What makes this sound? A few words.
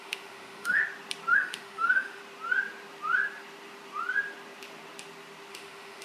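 whistling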